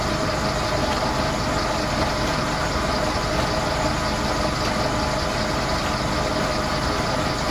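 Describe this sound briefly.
GBI Powerunit generator running under load: a steady machine hum with a few faint steady tones, staying even as the lamp load comes on.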